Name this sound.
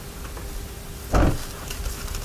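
car tailgate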